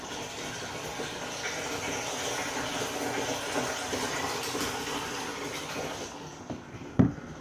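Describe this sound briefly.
Water pumped up from a well by a 12 V solar-powered pump pouring from a hose into a plastic water tank, splashing steadily on the surface.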